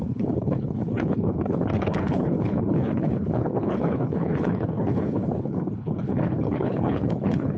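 Wind buffeting a phone's microphone in a steady, loud rumble, with scattered light clicks throughout.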